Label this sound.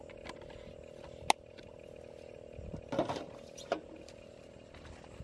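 wading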